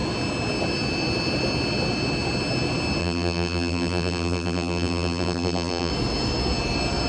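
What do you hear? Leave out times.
Steady hum and rush of aquarium air pumps and filters running, with a few faint, high, steady whines over it.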